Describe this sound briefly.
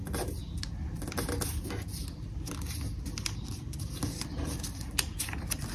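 A sheet of origami paper being folded and creased by hand: faint, scattered crinkles and sharp little crackles over a low steady background hum.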